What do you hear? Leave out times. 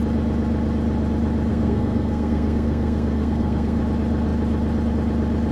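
The 49 HP turbo diesel engine of a Mongoose 184-HD trailer jetter running at a steady speed, driving the high-pressure pump as it circulates antifreeze through the jetter hose during winterization.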